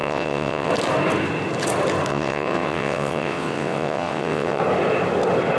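Steady outdoor engine drone, like an aircraft passing, swelling slightly, with a few faint clicks.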